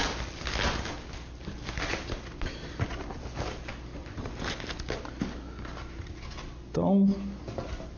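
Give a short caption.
Plastic shrink wrap being slit with a utility knife and pulled off a styrofoam box, crinkling and tearing in irregular bursts throughout.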